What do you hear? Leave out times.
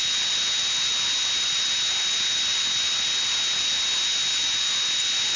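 A steady high-pitched tone over a faint hiss, with no change in pitch or level.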